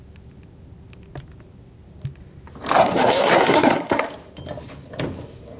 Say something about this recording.
heavy chain 211112-152243
For the 2021 version of Christmas Carol I recorded myself dragging and dropping and rattling a number of heavy chains. During the Marley Scrooge scene I would clip out segments from these recordings for the chain sounds.
carol, dropping